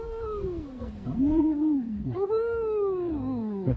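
A cat meowing three times in long, drawn-out meows that rise and then fall in pitch.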